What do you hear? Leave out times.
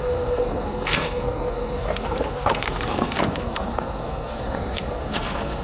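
Crickets trilling in a steady, continuous high-pitched chorus, with a few scattered soft clicks and rustles.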